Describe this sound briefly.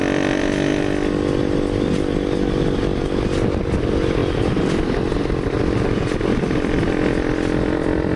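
Bored-up Yamaha Vixion's single-cylinder four-stroke engine running under way, mostly at a steady pitch.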